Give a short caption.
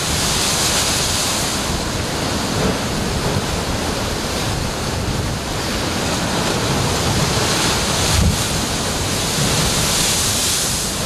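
Heavy surf breaking into a rocky sea inlet, with seawater pouring back off the rock ledges in a continuous rush.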